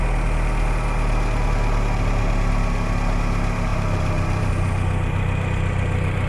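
Volkswagen Passat B3's 1.8-litre eight-valve four-cylinder petrol engine (code RP) idling steadily.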